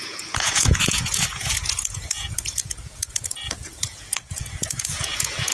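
Wood campfire of split kindling crackling, with many sharp, irregular pops and snaps. A low rumble of wind or handling noise on the microphone peaks about half a second in.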